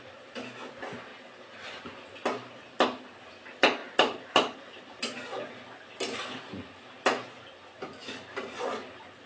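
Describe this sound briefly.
Metal spoon stirring fish curry in a metal kadhai, scraping and knocking against the pan in irregular clinks.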